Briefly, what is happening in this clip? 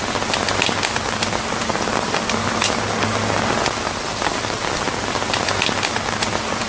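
Steady rain pattering on a tent roof.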